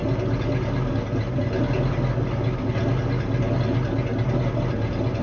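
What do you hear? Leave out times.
1967 Ford Mustang's 302 V8 fires up and runs through freshly fitted Flowmaster 40 Series chambered mufflers, with a deep, steady exhaust note.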